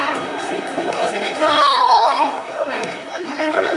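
Players and spectators at a football match shouting and chattering over one another, with one loud shout about halfway through.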